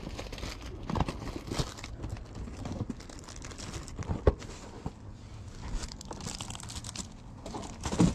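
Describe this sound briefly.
Plastic packaging crinkling and rustling as gloved hands sort through plastic-wrapped craft supplies, with a few sharp knocks of items being moved.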